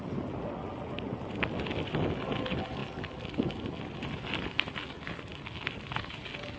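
Bicycle tyres rolling over a gravel path: a steady crackle with many small sharp ticks.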